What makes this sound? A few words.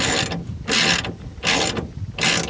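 ratchet wrench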